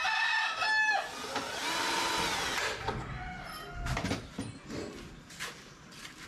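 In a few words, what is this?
rooster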